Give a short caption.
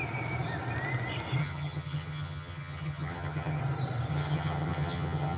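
Bayerische Zugspitzbahn electric rack-railway railcar approaching on the rack track, a low steady hum growing louder as it nears. Birds chirp now and then.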